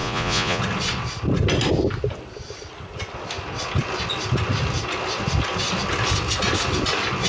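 Lister D single-cylinder four-stroke engine on a cement mixer being started by hand, clattering and firing unevenly rather than settling into a steady run.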